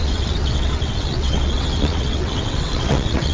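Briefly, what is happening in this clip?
Open-top rail cart running along the track: a steady low rumble from the moving cart and its wheels on the rails, with a thin high whine that wavers up and down throughout.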